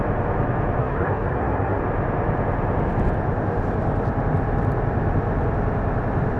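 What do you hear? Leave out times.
A moored ferry's engines running steadily: a constant, even drone with a low hum.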